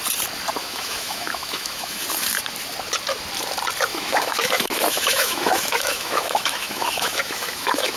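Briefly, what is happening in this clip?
Donkey chewing and slurping apple close to the microphone.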